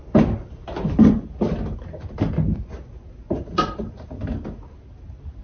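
A framed painting knocking and scuffing against the wall as it is nudged straight by hand: a string of irregular light knocks and scrapes, with a short break a little past halfway.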